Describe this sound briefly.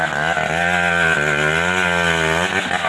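Two-stroke chainsaw cutting into the trunk of a merbau tree, its engine pitch wavering up and down continuously as the chain bites into the wood under load.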